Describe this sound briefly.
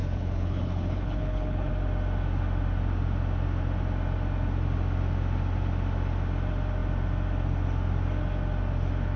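Kubota KX040 mini excavator's diesel engine running steadily while its bucket digs into the soil. The engine note swells briefly a few times as the arm works.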